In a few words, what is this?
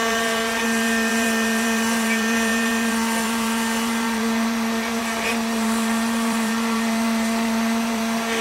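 CNC router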